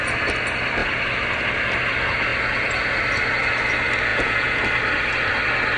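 Model trains running on the layout: a steady whirring of the locomotive motors and the wheels on the track, with a few faint clicks.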